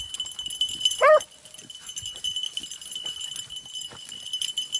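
A rabbit-hunting beagle gives a single short, loud bay a little over a second in. Dry weeds and brush rustle and crackle around it, and a steady faint high-pitched tone runs underneath.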